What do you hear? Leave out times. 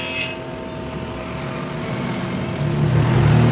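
Hot air gun blowing on a phone's screen to soften the display adhesive.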